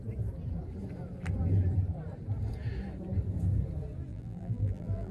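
Indistinct murmur of voices over a low, steady room rumble, with a single light click about one and a half seconds in.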